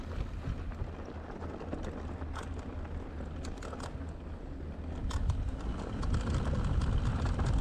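Mountain bike riding down a dirt and gravel trail: wind rumbling on the GoPro's microphone and tyres rolling over the dirt, with scattered sharp clicks and rattles from stones and the bike. The rumble gets louder about five seconds in.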